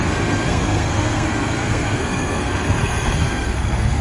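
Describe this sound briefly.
City bus engine running steadily at a stop.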